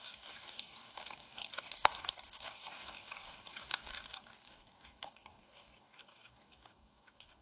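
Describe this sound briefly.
A wire whisk beating eggs, sugar and vanilla in a glass bowl: a busy swishing with many sharp ticks of the wires against the glass.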